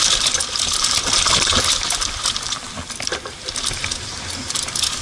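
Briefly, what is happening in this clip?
Mountain bike riding fast down a loose dirt and gravel trail: tyres crunching over stones.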